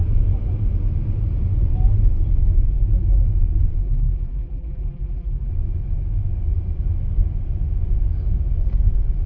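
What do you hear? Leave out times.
Cabin noise of a Fiat Egea Cross 1.6 Multijet diesel on the move: a steady low rumble of engine and road noise heard from inside the car.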